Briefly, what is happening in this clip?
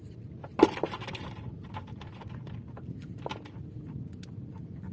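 Knocks and small clicks of fishing gear being handled against a small wooden outrigger boat, over a steady low background noise.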